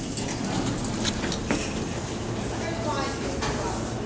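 Hydraulic elevator running: a steady rumble with a low hum inside the cab, and a single click a little under two seconds in.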